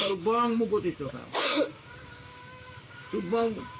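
A man coughs once, sharply, about one and a half seconds in, between short stretches of a man's voice; a faint steady tone hangs in the pause before the voice returns near the end.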